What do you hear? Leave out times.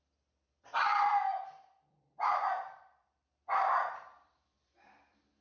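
A small dog barking.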